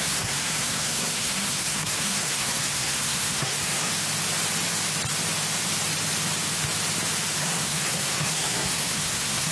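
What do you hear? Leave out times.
Steady hiss of the aircraft's radio and intercom audio feed, with a low steady hum underneath and a few faint ticks.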